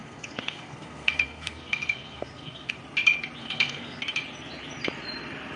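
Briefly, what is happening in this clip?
A metal spoon clinking now and then against a small glass bowl while stirring thinned tomato paste, with short high bird chirps in the background.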